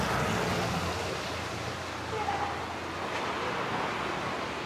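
Motorcycle engine fading away just after passing close by, dying down over the first couple of seconds and leaving a low steady road ambience.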